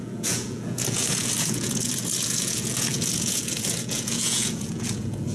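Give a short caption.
Santoku knife cutting through a bunch of enoki mushrooms in their plastic bag on a plastic cutting board, with repeated sharp knocks of the blade on the board and the plastic packaging crinkling as it is handled and torn away. A steady low hum runs underneath.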